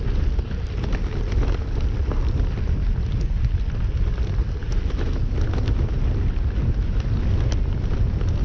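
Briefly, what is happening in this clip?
Wind buffeting a handlebar-mounted camera's microphone as a bicycle rolls quickly down a rutted dirt track, a steady low rumble with the tyres' noise on the dirt and many small clicks and rattles throughout.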